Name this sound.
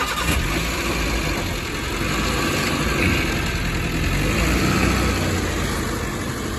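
vehicle engine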